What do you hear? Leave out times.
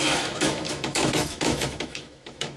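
Metal wire-grid cage panel being unhooked and shifted, rattling and clanking in a quick run of clicks.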